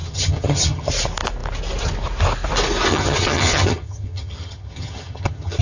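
A metal utensil scraping and knocking on a plywood cabinet shelf as it is reached in to hook a wine bottle and drag it forward, with a louder scrape about three seconds in.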